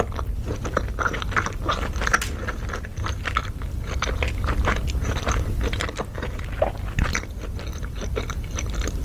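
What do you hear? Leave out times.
A person chewing a mouthful of hot dog topped with mac and cheese, close to the microphone.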